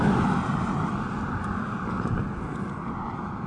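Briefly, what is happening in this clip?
A car passing by on the road.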